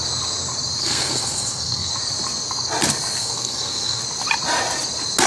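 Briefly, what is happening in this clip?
Axe blade striking into a log in an underhand chop, chopper standing on the log.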